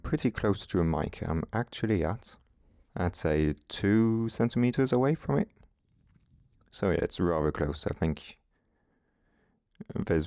Speech > Solo speech
250728 Rode NT5-O Speech test
Subject : Testing 3 microphones in my reverbery room (Sennheiser MKE-600 , NT5 cardioid and omni capsule). At night with my house-mate sleeping and maybe a little ill so my voice isn't probably in it's best shape but tada. Date YMD : 2025 July 28 Location : Albi France. Rode NT5 with a omni capsule with a pop filter. Weather : Processing : Trimmed and normalised in Audacity. Notes : Speaking in a corner, into a clothes closet (to minimise the reverb by absorbing it with the clothes and shield it from the room via the doors.).
gear-testing, hardware-testing, Male, microphone-test, nt5-o, Omni, pop-filter, rode, test, voice